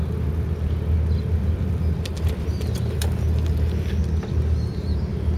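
Wind buffeting the phone's microphone as a low, steady rumble outdoors, with a few sharp clicks between two and three seconds in and faint bird chirps.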